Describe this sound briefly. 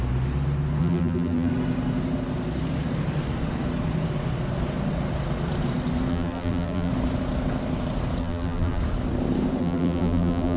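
Car engine and road noise in city traffic: a steady engine hum over tyre and traffic noise.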